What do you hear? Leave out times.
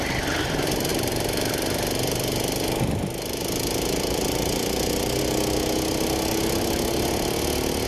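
Go-kart engine running hard through a lap, heard from on board.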